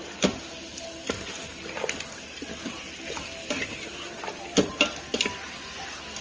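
A metal spoon stirring beef and spices in a stainless steel Instant Pot inner pot on sauté, clinking and scraping against the pot at irregular moments over a steady sizzle.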